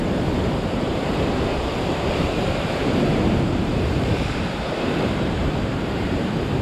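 Ocean surf breaking and washing over a rocky sea ledge, a steady rushing wash, with wind buffeting the microphone.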